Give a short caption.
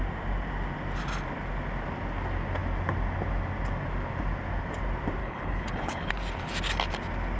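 A diesel engine idling steadily, a low even hum.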